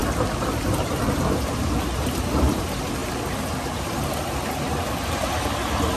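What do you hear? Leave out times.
Steady rain falling.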